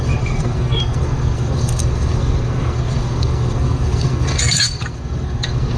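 Hand tools clinking against the engine-mount bolts and bracket as the mount is bolted in. There are a few light clicks, then a louder ringing metal clink about four and a half seconds in, over a steady low hum.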